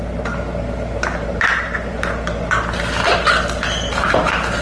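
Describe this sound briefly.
Garlic being crushed by hand in the kitchen.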